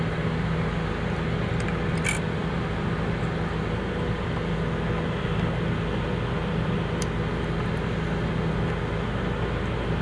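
A steady low machine hum, with a few short metallic clicks of hand tools on the valve adjuster.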